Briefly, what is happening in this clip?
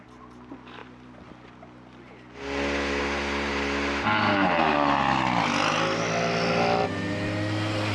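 Hyundai i20 N Rally1 Hybrid rally car's engine driven hard on a gravel stage, revving up and falling back through gear changes.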